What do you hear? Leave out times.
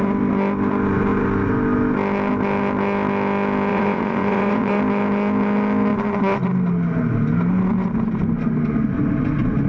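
In-cabin engine note of a Mk1 Toyota MR2 race car under hard acceleration. The revs are held high and steady.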